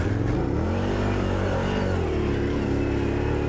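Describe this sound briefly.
ATV engine running under throttle, revving up and down several times.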